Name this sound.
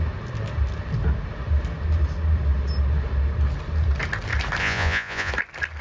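clapping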